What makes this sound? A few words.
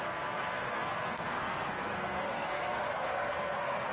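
traffic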